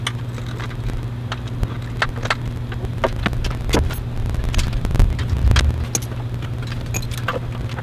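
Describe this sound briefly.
Scattered metallic clinks, taps and knocks of hand tools and engine parts being handled while a bolt is fitted and tightened, with a steady low hum underneath.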